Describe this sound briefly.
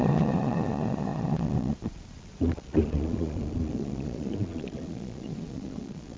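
Ship's anchor and chain being let go to the seabed.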